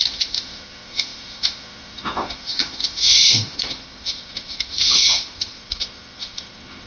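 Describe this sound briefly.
Sporadic computer keyboard keystrokes and mouse clicks as names are typed into spreadsheet cells.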